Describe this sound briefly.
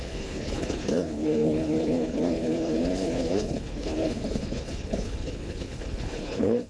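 Husaberg TE 250 two-stroke enduro motorcycle engine revving up and down under riding load, its pitch rising and falling repeatedly.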